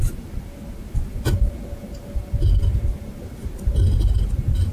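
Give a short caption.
Drawing on paper: irregular scratching strokes of a drawing tool and the hand rubbing and bumping against the sheet and desk, with occasional sharp clicks.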